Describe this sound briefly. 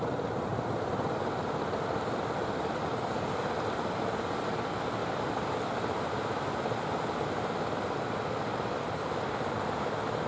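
Steady wash of surf breaking on the shore, with a continuous engine drone underneath from the small petrol engines of outrigger fishing boats coming in through the waves.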